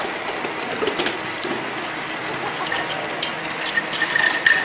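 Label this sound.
metal clanks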